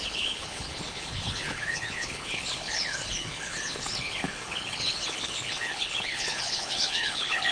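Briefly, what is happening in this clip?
Forest birds chirping and calling.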